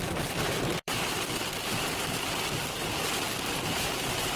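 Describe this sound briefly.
Heavy rain pelting the car's roof and windshield, heard from inside the moving car as a steady, loud hiss.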